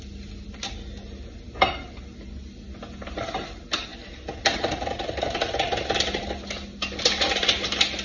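Powdered sauce mix shaken and scraped out of its paper packet into a small cup with a spoon: light clinks of the spoon on the cup and packet rustling. A few separate clinks, then a busier run of clinks and rustling in the middle.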